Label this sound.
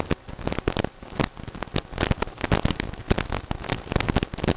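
radio static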